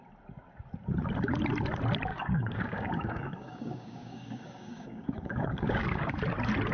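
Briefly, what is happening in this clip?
Scuba diver breathing through a regulator underwater.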